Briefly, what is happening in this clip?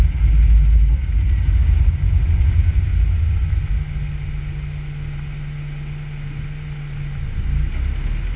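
Driving noise picked up by a camera on a car's front bumper: a heavy low rumble of wind buffeting and road noise.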